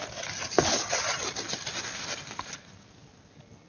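Mulberry leaves rustling and brushing against the phone's microphone: a crackly rustle that stops a little before the end.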